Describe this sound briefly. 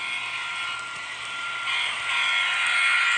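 HO scale model train running on its track: the wheels rattle and clatter along the rails over a steady high-pitched whine.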